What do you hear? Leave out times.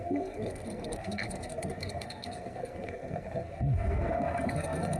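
Underwater sound of a scuba diver's regulator breathing.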